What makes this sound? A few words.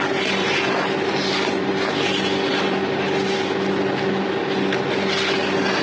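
sticker sheets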